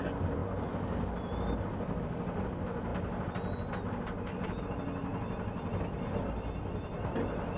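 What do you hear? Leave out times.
Underground colliery train running on rails through a mine roadway: a steady rumble of the wheels.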